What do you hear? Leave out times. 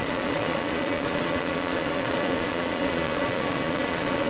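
Steady whir of cooling fans from running bench test equipment, with several constant tones held through the noise.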